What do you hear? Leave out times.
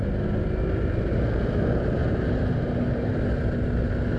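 Bajaj Pulsar 200NS single-cylinder engine running as the motorcycle is ridden along the road, with wind rushing over the microphone.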